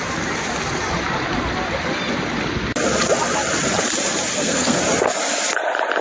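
Running, splashing water from temple fountains and pools, with a faint murmur of voices. The sound changes abruptly about two and a half seconds in and again near the end, where a few sharp knocks are heard.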